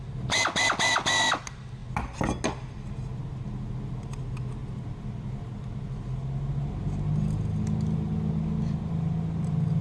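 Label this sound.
drill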